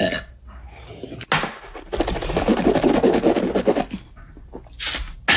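A person drinking from a glass, followed by about two seconds of rapid, crackling wet mouth noise with liquid held in the mouth. Near the end comes a loud, breathy burst from the mouth.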